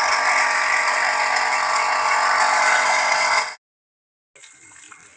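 Sanyo electric water pump running loud and rough, a dense grinding-rattling noise from worn bearings. It cuts off suddenly after almost four seconds. After a short break the same pump runs again much more quietly, with water spraying, after new bearings and seal.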